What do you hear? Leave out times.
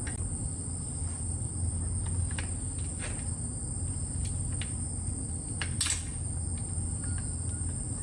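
A steady high-pitched chorus of insects, with scattered light clicks and knocks of metal bicycle parts being handled.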